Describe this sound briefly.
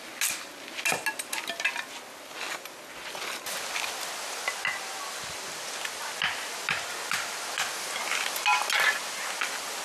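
Hatchet splitting kindling sticks on a wooden log round: about a dozen sharp chops at irregular intervals.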